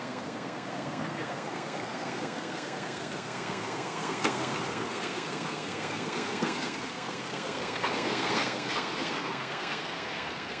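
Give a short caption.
River water rushing and splashing around a Toyota 4Runner as it fords the crossing.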